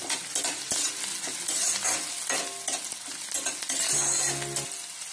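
Chopped onions, curry leaves and garlic sizzling in hot oil in an iron kadhai while a spatula stirs them, with repeated short scrapes and clicks against the pan. There is one louder, longer stretch a little after three and a half seconds in.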